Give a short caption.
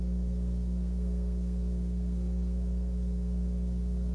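A steady low hum made of several fixed tones, unchanging throughout.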